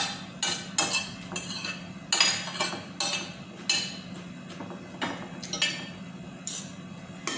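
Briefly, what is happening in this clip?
Metal spoon and fork clinking and scraping against a ceramic plate while eating, in irregular sharp taps, over a steady low hum.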